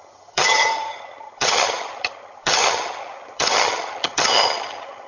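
IWI Masada 9S 9mm pistol fired six times at a slow, steady pace, about one shot a second, each report trailing off in echo. Between the shots come the fainter clangs and ringing of steel targets being hit.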